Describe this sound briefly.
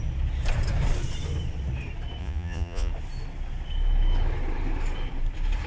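Truck engine and road rumble heard from inside the cab while driving, steady and low, with a few sharp knocks along the way.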